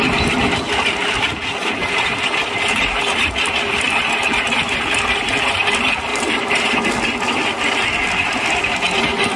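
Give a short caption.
Massey Ferguson 9500 Smart tractor engine running steadily under load as it drives a pipeline trenching machine, with a continuous mechanical clatter of the digging blades and soil.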